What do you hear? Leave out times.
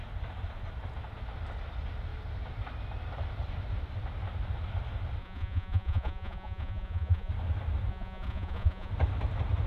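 Steam tank locomotive hauling a rake of coaches past, its wheels clicking over the rail joints.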